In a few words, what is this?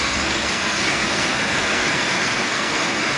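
rain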